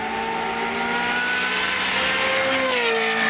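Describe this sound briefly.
Ferrari F355 Spider's V8 with a Capristo stage three exhaust, Fabspeed headers and high-flow catalytic converters, accelerating hard through the gears. The pitch climbs on each pull and drops at each upshift, with easing off between runs.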